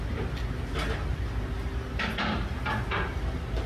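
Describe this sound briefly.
Indoor restaurant room noise.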